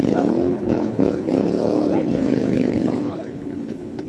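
A motor vehicle engine revving up and back down over about three seconds.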